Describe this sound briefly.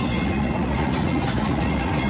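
Empty double-stack well cars rolling past, a continuous rumble of wheels on rail.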